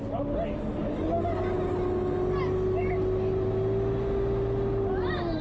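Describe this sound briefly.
Sherp amphibious ATV's diesel engine and drivetrain running, heard from inside the cabin as a loud steady whine over a low rumble.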